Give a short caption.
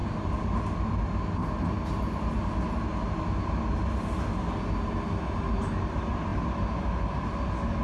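Cologne KVB Stadtbahn tram running between stops, heard from inside the car: a steady rumble of wheels on rail with a continuous high whine and a few faint clicks.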